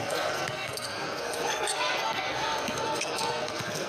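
Basketball bouncing on a hardwood court during live play, with sharp short knocks and faint voices calling out on the court.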